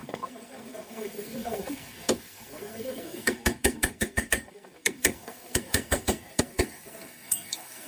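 Hand ratchet wrench clicking in quick runs of about five or six clicks a second, undoing bolts under a car's front body. Two runs start about three and a half seconds in, with a short pause between them.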